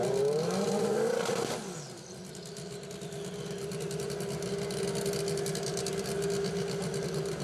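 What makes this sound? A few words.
motorcycle engine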